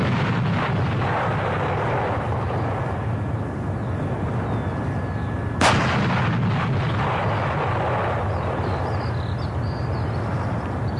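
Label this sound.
howitzer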